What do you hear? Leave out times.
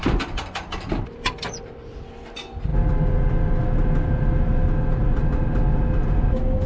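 Footsteps and clanks on the steel steps of a John Deere 9760 STS combine.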